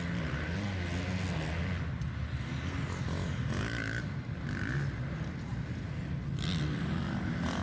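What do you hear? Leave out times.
Several dirt bike engines running and revving on the track, their pitch rising and falling again and again as the riders work the throttle.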